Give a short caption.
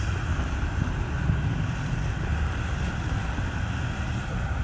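Wind buffeting the microphone in a low, steady rumble.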